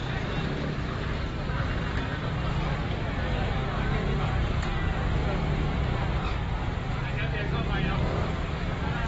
雙和市場, Wanhua Dist., Taipei City - Walking in the traditional market
Walking in the traditional market, traffic sound